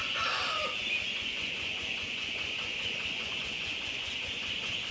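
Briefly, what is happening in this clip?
A large flock of ducklings peeping all together in a dense, steady chorus.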